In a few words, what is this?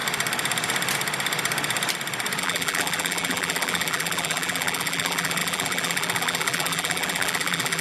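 mechanical whirr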